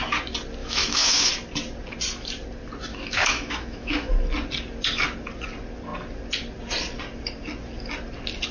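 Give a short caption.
Cajun-style boiled crawfish being cracked and peeled by hand, with chewing: an irregular run of shell crackles and clicks.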